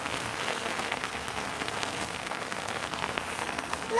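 Steady rain falling on wet concrete and grass, an even hiss with no breaks.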